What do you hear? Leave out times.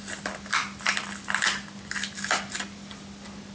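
Toy packaging being crinkled and torn open by hand.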